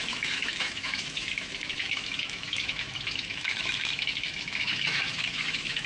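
Hot oil sizzling and crackling steadily in a wok as potato-wrapped chicken pieces deep-fry.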